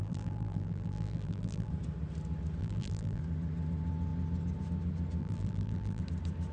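Car ferry's engines droning steadily, a low rumble with a faint steady whine above it.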